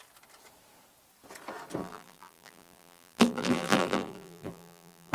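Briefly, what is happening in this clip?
A tube of refrigerated cinnamon-roll dough being opened by hand: papery rustling and tearing.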